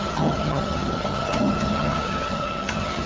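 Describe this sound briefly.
Canister vacuum cleaner running with a steady high motor whine, with scattered knocks and scrapes as its nozzle is pushed over the floor.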